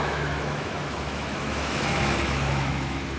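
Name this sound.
bus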